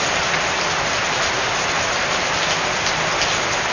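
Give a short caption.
Heavy tropical rain pouring down steadily, splashing on wet paving and puddles, with water streaming off a roof edge.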